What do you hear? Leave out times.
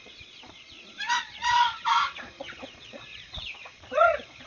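A free-ranging flock of chickens clucking and calling.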